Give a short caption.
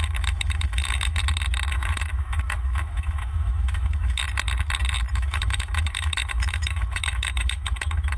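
Golf cart driving, heard from a microphone mounted on the cart: a heavy low rumble from wind and motion, with dense rattling and road noise.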